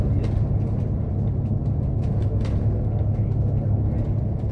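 Steady low rumble of a vehicle travelling at highway speed, heard from inside: engine and road noise, with a few faint clicks.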